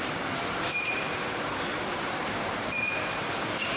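Steady hiss of room background noise with no voice. A brief high chirp comes about a second in and again about three seconds in.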